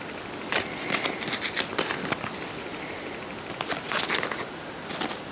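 Hands unwrapping and handling a leather-wrapped handmade CD package: soft, faint rustling with scattered small clicks, and a short cluster of rustles about three and a half seconds in.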